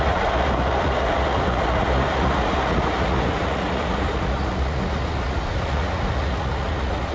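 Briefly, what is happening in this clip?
Road noise from beneath a moving vehicle: tyres rolling on asphalt and air rushing past the underbody, over a low steady hum from the drivetrain and exhaust.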